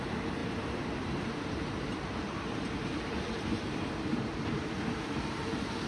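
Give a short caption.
Diesel-hauled passenger train pulling into a station.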